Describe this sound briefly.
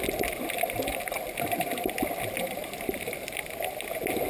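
Muffled underwater sound of sea water moving and sloshing, heard through a submerged camera housing, with scattered clicks and crackles and a few louder knocks.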